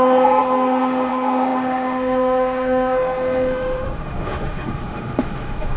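Ship's horn sounding one long, steady blast that fades out about three and a half seconds in, then wind and water noise with scattered knocks.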